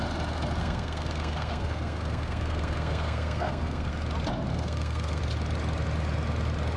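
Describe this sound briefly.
A 24-ton dump truck's diesel engine running steadily while it tips rock and soil with its bed raised, creeping forward.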